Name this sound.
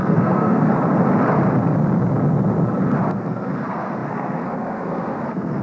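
aircraft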